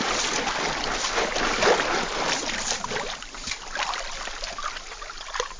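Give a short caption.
Creek water sloshing and splashing as a floating sifting screen full of gravel is shaken back and forth to wash it, with small clicks of stones rattling on the mesh.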